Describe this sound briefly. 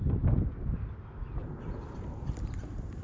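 A water dispenser being carried and handled: footsteps, rustling and several short knocks of its body.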